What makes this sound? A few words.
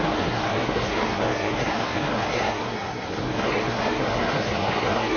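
rain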